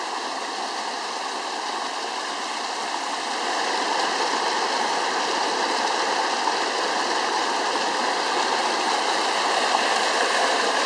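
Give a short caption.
Muddy floodwater rushing down a small forest stream swollen by a downpour, a steady rushing and churning of white water.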